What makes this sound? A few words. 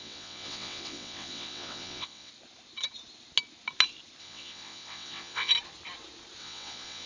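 cutlery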